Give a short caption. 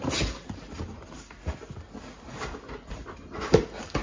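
A knife slicing through packing tape and cardboard.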